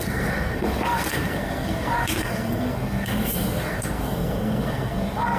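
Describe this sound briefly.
Stainless steel plate and bowls clinking and knocking as a bowl of fish curry is tipped onto a plate of rice and the small bowls are moved.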